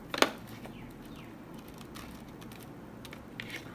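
One sharp plastic click about half a second in, then a few faint clicks and taps: an oil pastel in its plastic holder being handled at the pastel box as one colour is put back and the next picked out.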